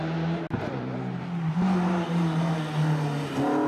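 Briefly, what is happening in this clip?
A Mitsubishi Lancer Evolution rally car's turbocharged four-cylinder engine is driven hard, the revs climbing and dropping at each gear change as it comes past.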